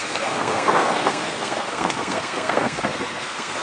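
Water splashing from several water polo players swimming hard across the pool, a steady noisy wash with small surges.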